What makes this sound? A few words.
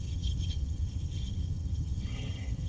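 nose blowing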